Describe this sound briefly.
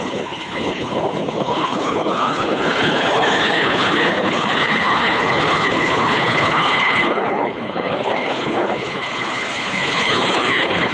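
Boeing 737-800's CFM56-7B turbofan engines spooling up.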